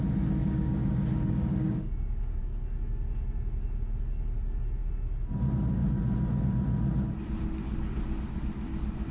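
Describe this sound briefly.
Royal Enfield Himalayan's 411 cc single-cylinder engine running and riding off a ferry's car deck, its pitch rising and falling with the throttle.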